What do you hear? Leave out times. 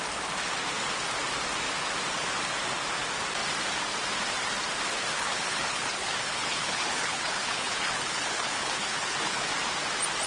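Steady, even hiss with no pitch or rhythm, with a few faint, brief high chirps.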